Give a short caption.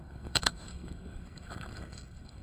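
A few sharp knocks.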